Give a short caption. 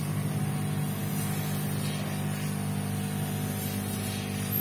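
Hot air gun blowing steadily: a fan hum with rushing air, heating the phone's display to soften its adhesive.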